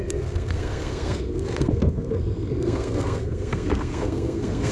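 Steady low rumble, with a few sharp knocks and clatters against the boat, twice close together about 2 s in and once about 4 s in.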